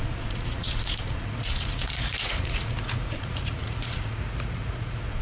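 Foil trading-card pack wrapper being torn open and crinkled by hand, in short irregular bursts that are loudest and densest about one and a half to two and a half seconds in, over a low steady hum.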